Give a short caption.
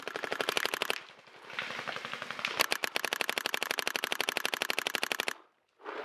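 Paintball marker firing rapidly in two long bursts of evenly spaced shots.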